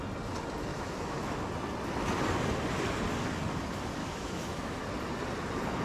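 Sea surf washing over and breaking against shoreline rocks, a steady rush of water with one louder wave swelling about two seconds in.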